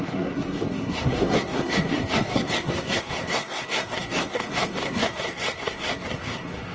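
Wood being sawn by hand with quick, even back-and-forth strokes, about four a second, with a faint steady high tone under them; the sawing stops shortly before the end.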